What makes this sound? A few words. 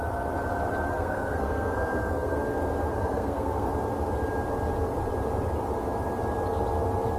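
jet engine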